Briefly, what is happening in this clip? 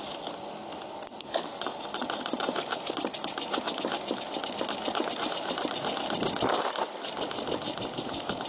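Hand tools clicking and knocking against metal engine parts, with a screwdriver working in a car's engine bay.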